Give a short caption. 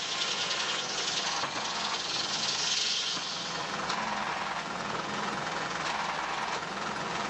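Belt-driven sawmill with a large circular saw blade and its engine running steadily while the blade saws through a log.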